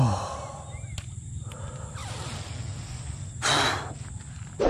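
A man's low, falling groan, then a short rustling burst and a sharp knock near the end, over a steady high insect drone.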